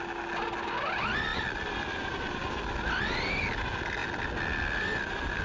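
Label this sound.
RC car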